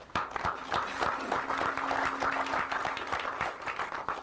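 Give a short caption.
Audience applauding.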